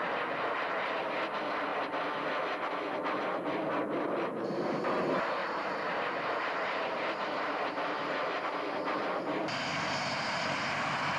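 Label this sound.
jet aircraft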